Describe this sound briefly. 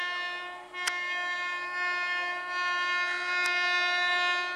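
WAP-7 electric locomotive's horn sounding in one long blast.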